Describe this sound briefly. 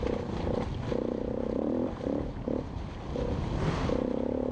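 Off-road motorcycle engine revving and easing off over and over as the bike rides through deep mud ruts.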